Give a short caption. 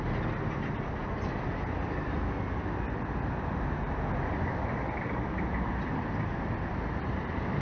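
Busy mixed road traffic: motorcycles, cars, trucks and a city bus passing, a continuous run of engine and tyre noise.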